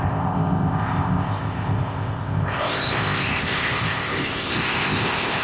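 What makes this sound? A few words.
chainsaw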